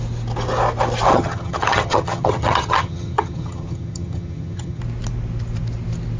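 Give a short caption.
Trading cards and packs being handled and stacked on a table.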